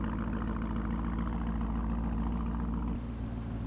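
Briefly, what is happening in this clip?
Lamborghini Urus's twin-turbo V8 running steadily at low revs.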